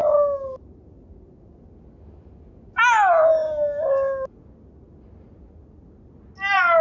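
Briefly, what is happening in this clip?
A cat meowing.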